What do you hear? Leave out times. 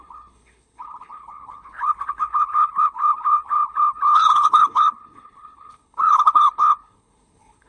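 Zebra dove (perkutut) singing.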